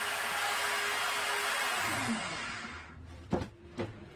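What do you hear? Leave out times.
Circular saw mounted under a homemade saw table, running and cutting a thin wooden board.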